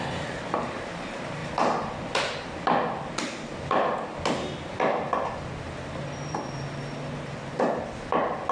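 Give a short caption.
Meat cleaver chopping goat meat on a round wooden chopping block: sharp chops in quick runs of several strokes with short pauses between.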